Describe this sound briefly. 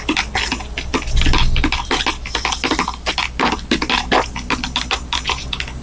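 Grains sprinkled by hand into a plastic tub, landing as a quick, irregular run of small ticks.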